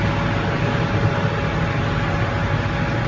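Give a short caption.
Steady electrical hum over a low rumble.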